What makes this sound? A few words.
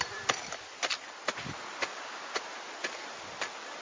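digging tool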